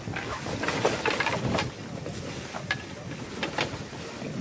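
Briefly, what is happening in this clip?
Rustling and crinkling of a liferaft's yellow equipment bag being pulled about and handled.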